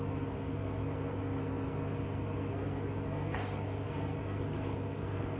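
A steady machine hum from a running appliance, with one brief faint click about three seconds in.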